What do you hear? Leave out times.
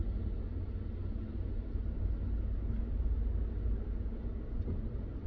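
Steady low rumble of a moving vehicle's engine and tyres on a wet motorway, heard from inside the cab.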